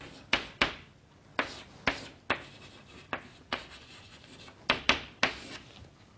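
Chalk writing on a chalkboard: a dozen or so sharp taps and short scraping strokes, irregularly spaced.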